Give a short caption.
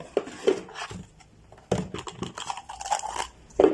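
Cardboard boxes and packaging handled and opened by hand.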